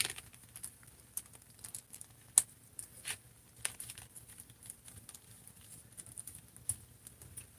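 Small plastic clicks and taps of an action figure and its toy machine gun, with a coiled ammo belt, being handled and fitted into the figure's hand. The clicks are scattered and irregular, the sharpest a little under two and a half seconds in.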